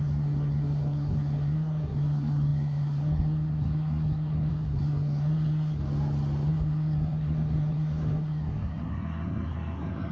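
Heavy-haul truck's diesel engine pulling an oversize load at crawling speed, a steady low drone whose pitch shifts in small steps; it drops off a little about eight and a half seconds in.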